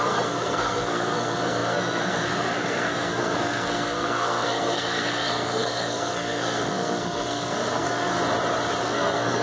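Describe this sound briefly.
Stihl RE 109 electric pressure washer running steadily: its motor and pump hum under the hiss of the water jet while rinsing a car with plain water before the soap.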